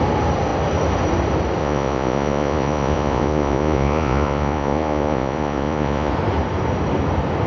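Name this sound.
train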